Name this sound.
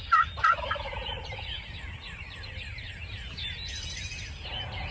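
turkey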